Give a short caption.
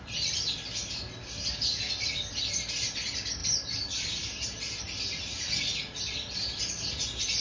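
A flock of lovebirds in an aviary chirping and chattering all at once: a continuous high-pitched chorus of overlapping calls.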